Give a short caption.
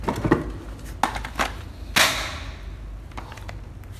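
Light clicks and knocks of a plastic cordless drill being handled.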